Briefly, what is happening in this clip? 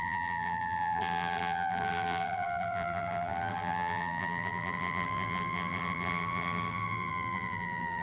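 Fire truck sirens wailing, several overlapping cycles that rise quickly and wind down slowly.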